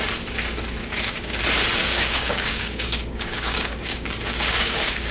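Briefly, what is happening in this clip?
Strips of small plastic bags of diamond-painting drills crinkling and rustling as they are unrolled and smoothed flat on a wooden table, in irregular bursts with brief quieter moments.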